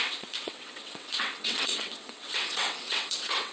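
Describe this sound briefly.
A cat pawing and clawing at the plastic lid of a dry cat food container: irregular light taps, clicks and scratches of claws on hard plastic.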